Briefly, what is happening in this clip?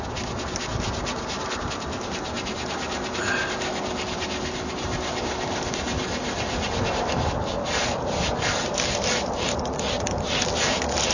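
Paintbrush scrubbing Dryvit stucco patch material onto a textured stucco column in many short strokes.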